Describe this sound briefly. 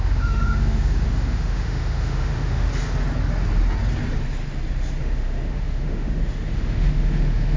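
Truck engine running at low speed, heard from inside the cab, a steady low rumble.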